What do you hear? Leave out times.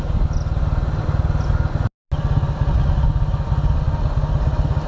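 Motorcycle engine running as the bike rides along, a steady fast low pulsing.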